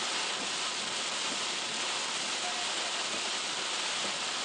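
Extremely heavy rain beating on a car's windshield and roof, heard from inside the car as a loud, steady hiss.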